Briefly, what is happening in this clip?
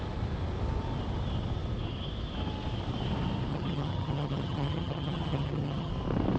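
Steady rush of airflow buffeting the microphone during a paraglider flight.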